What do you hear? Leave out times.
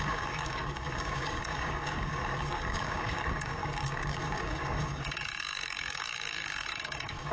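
Mountain bike riding over a leaf-covered dirt trail: continuous chain and drivetrain rattle with a ratcheting clatter over the rumble of knobby tyres on dirt.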